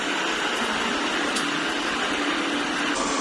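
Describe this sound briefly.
Milling machine cutting steel under coolant, a steady grinding run.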